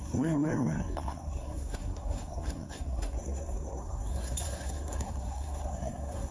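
Baby monkey being bottle-fed, with faint squeaky whimpers and light handling of the bottle. A short wavering vocal sound comes about half a second in.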